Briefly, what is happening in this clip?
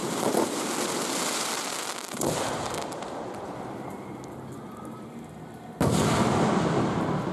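Fireworks display heard from close range.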